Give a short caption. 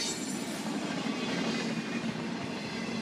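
Double-stack intermodal freight cars rolling steadily past: a continuous rumble and clatter of steel wheels on the rails, with brief high-pitched wheel squeals now and then.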